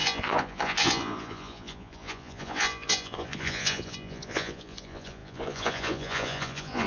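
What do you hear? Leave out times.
Metal clinks and scrapes of silver rings and bangles against a steel thali as food is scooped up by hand. They come as scattered sharp clicks.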